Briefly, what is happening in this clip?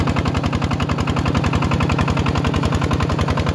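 Single-cylinder diesel engine of a two-wheel walking tractor chugging hard under load while dragging a log through mud, a rapid steady putter of exhaust beats.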